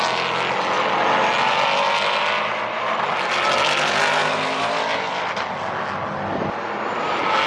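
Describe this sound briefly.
A pack of S5000 open-wheel race cars with Ford Coyote V8 engines racing past. Several engine notes overlap, their pitch rising and falling as the cars go by.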